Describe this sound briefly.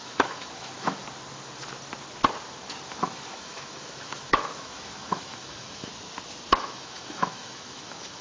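Tennis racket hitting balls fed by a ball machine.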